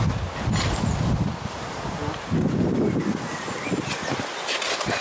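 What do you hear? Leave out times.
Small birds chirping now and then over steady outdoor background noise, with a few low rumbles and some sharp clicks.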